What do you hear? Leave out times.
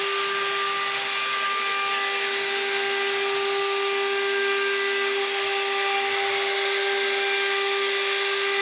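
1325 CNC wood router running, its spindle giving a steady high whine as the V-bit engraves grooves into a wooden door panel, over a hiss of cutting. Fainter higher tones come and go as the head moves.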